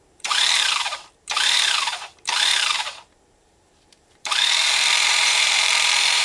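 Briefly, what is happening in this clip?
Miya Epoch 440 electric fishing reel motor run in three short bursts, each whine rising and falling.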